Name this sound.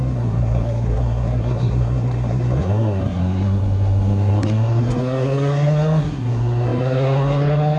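sidecar engine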